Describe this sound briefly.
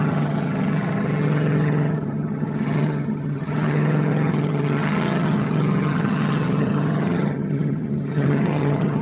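Formula offroad buggy's engine revving hard under load on a steep dirt climb, the pitch rising and falling again and again as the throttle is worked.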